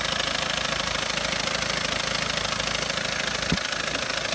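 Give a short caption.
2.0 TDI common-rail diesel engine of a 2010 VW Golf idling.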